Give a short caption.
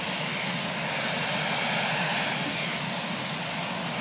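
Marine One, a Sikorsky VH-3D Sea King helicopter, running on the ground: a steady rushing engine noise with a thin, high, unchanging whine.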